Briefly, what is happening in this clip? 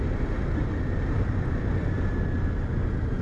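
Onboard sound of a sport motorcycle riding in traffic: a steady rush of wind on the helmet-mounted microphone over engine and road noise.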